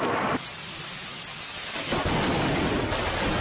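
Thunderstorm: steady rain hiss with thunder. The sound drops abruptly about half a second in, then a loud thunderclap breaks in about two seconds in and rumbles on.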